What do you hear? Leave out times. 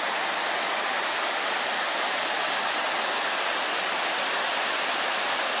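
A rocky mountain stream pouring over small cascades and rapids: a steady, unbroken rush of white water.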